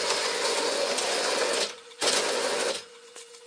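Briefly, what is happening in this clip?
Ratchet wrench clicking in quick runs of sharp metallic ticks as bolts on a steel forge frame are tightened.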